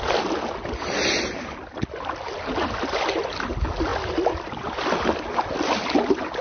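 Shallow sea water splashing and lapping right at the microphone as the camera moves just above the surface, with many small drip-like plops. A brief rush of hiss about a second in.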